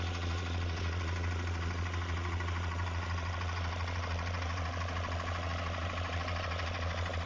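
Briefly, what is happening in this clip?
Farmtrac tractor-mounted borewell drilling rig running, its engine making a steady, strong low hum.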